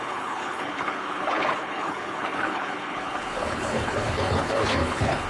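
Plastic toy dump truck pushed by hand through sand, its wheels and body scraping over grit in short bursts, with a low rumbling from about three and a half seconds in.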